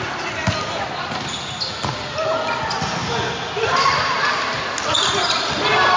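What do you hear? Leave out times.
Several people talking and calling out in an echoing sports hall, with a few sharp volleyball impacts now and then.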